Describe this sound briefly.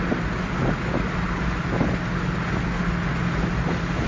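Cars driving at highway speed: a steady engine hum and road and tyre noise, with wind rushing past the microphone.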